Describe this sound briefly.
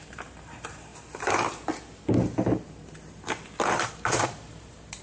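Thin plastic molds flexing and crackling as bars of homemade soap are pushed out, with the bars knocking down onto a tabletop: a series of short crackles and knocks, about six in all.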